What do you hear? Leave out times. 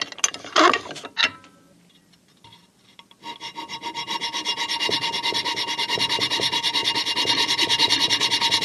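Hacksaw cutting through a softwood block.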